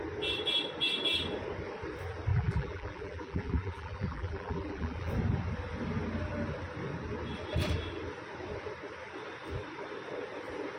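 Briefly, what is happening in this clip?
Steady road-traffic noise with passing rumbles.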